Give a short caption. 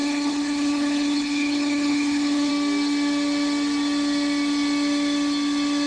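CNC router spindle cutting a line drawing into an MDF sheet.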